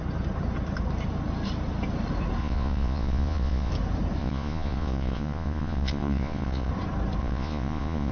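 Steady low rumble of a car, heard from inside the cabin, with a few faint clicks of chewing over it.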